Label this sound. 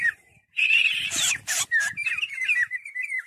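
golden oriole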